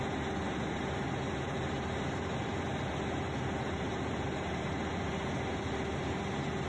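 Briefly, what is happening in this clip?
Cummins QSX15 inline-six diesel driving a 500 kW generator, running steadily at rated speed with no load on it: a constant drone with a steady high whine over it.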